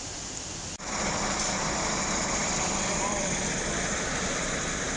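Outdoor roadside ambience: a steady background of traffic with the voices of people talking. It gets louder after an abrupt cut about a second in, following a quieter steady hiss.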